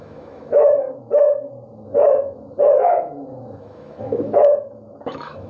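A dog barking repeatedly, about six sharp barks roughly a second apart: a female dog warning off another male dog prowling around.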